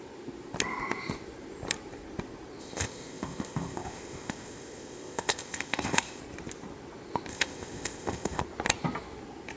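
Scattered faint clicks and taps over quiet room tone, bunched into a quick run about halfway through and another near the end.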